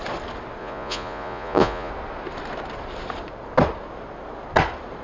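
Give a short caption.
Axe chopping into a fallen log on the ground.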